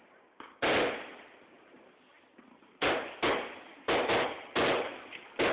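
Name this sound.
fireworks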